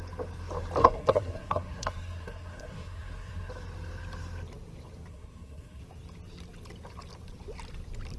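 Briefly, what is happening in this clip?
Electric trolling motor pushing a kayak.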